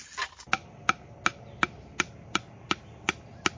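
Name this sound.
mallet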